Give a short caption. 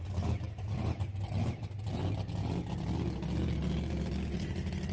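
Monster truck engines running and being revved as the trucks are driven, a steady low engine note throughout.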